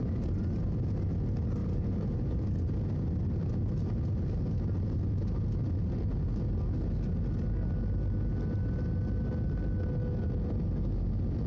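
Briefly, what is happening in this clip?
Steady cabin roar inside an Airbus A319-111 on approach with flaps extended: the CFM56 turbofan engines and rushing airflow heard from a window seat over the wing. Faint steady whines run through it.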